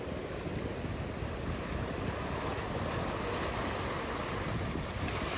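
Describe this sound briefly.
Ocean surf.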